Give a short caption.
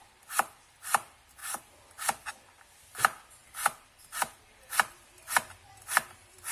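Kitchen knife slicing carrots on a plastic cutting board.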